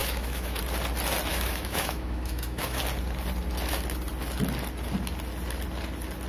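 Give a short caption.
Plastic courier mailer bag crinkling and rustling in irregular bursts as hands handle it, over a steady low hum.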